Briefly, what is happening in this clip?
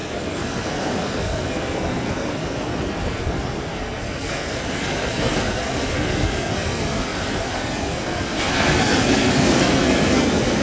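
Sea waves washing in with wind buffeting the microphone.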